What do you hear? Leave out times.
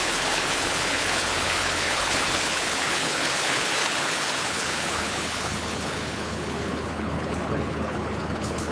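Heavy rain pouring down on foliage and the roof, with water running off the roof edge in streams: a steady, loud rain hiss.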